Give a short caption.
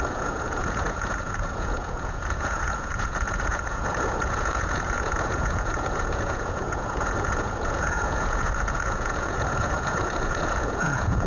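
Wheels of a dog-drawn training rig rolling over a dirt and gravel track, a steady rumble and rattle.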